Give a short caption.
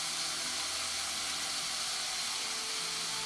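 Shredded cabbage and carrot sizzling hard in a hot wok as the sauce hits the pan and the vegetables are stir-fried, a loud steady hiss that starts suddenly as the sauce goes in.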